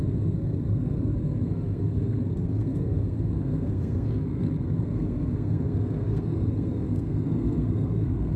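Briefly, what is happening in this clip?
Car driving along an asphalt road, heard from inside the cabin: a steady low rumble of engine and tyre noise.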